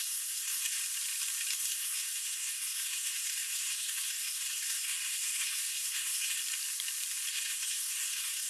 c/ San Cosme y San Damián, Madrid - 2014-02-03 Snow
2014-02-03, Madrid. Snow falling on my roof window.Recorded with a pair of Jez Riley French's contact microphones.
Madrid, Spain, 3 February 2014